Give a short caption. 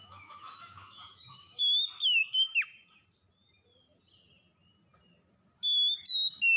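Oriental magpie-robin singing.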